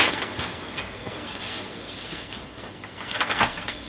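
Mostly quiet room tone: a brief hiss at the very start, then a few faint handling clicks near the end as a hand-held heat gun is lifted down from its hook. The heat gun is not yet running.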